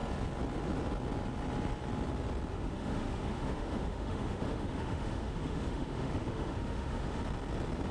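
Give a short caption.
Underbone motorcycle cruising at speed, its engine running steadily under wind rush on the camera's microphone.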